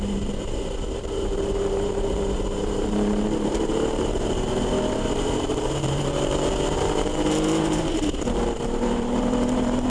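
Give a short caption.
BMW race car's engine heard loud from inside the cockpit.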